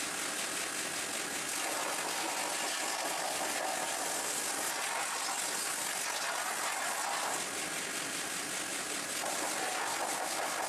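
Belt sander running steadily as the edge of a 20 mm beech-plank shield is sanded. It grows louder and harsher while the wood is pressed to the belt, for about six seconds from one and a half seconds in and again for a moment near the end.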